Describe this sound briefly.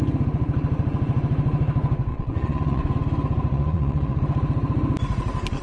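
Motorcycle engine running steadily under way.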